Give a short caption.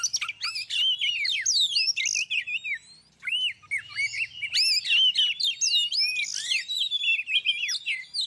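Oriental magpie-robins (kacer) singing: a dense, fast run of varied whistles and chattering notes, almost without a break, with a few short pauses.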